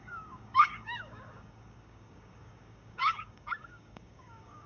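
Dog giving two sharp high yelps, about a second in and about three seconds in, with short high whines that slide up and down between and after them.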